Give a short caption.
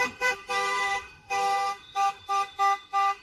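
A car horn honking repeatedly.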